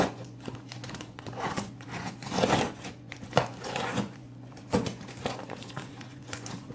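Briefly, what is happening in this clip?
Packing tape and clear plastic wrap being picked at, peeled and torn off a cardboard box: irregular crinkling with sharp rips here and there.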